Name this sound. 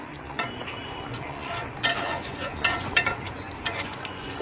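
spatula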